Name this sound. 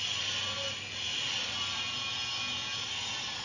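power tool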